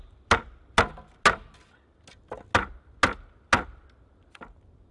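Wooden baton hammering the spine of a bushcraft knife to drive it crosswise through a log (cross batoning): a run of sharp wooden knocks about two a second, some eight blows with a short pause about two seconds in.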